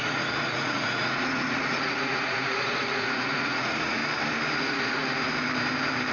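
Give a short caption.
Small quadcopter drone's electric motors and propellers whirring steadily, their high whine wavering slightly in pitch.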